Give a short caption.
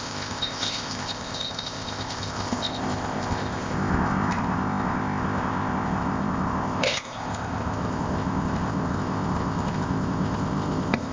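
Takoyaki stall working sounds: a steady griddle sizzle over a low background hum.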